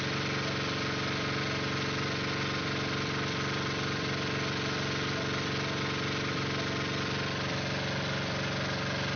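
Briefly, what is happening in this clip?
Small stationary engine running steadily, driving a bowl-type meat grinder that chops beef into bakso dough.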